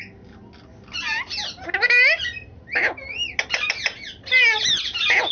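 Caged Alexandrine and ringneck parakeets calling in a string of loud, harsh bursts, with a short wavering whistle about three and a half seconds in.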